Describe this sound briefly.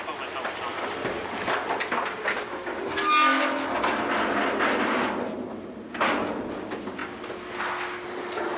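Steel cattle chute panels and gates clanging and rattling as cattle are worked through, with repeated sharp metal knocks and a steady hum underneath.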